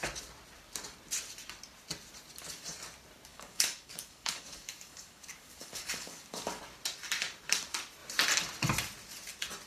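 Strips of black tape being peeled off a paper board and handled: irregular rustling and crinkling with scattered sharp clicks and taps.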